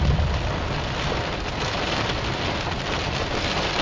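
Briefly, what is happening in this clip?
Heavy rain pouring steadily on a car, swelling louder several times.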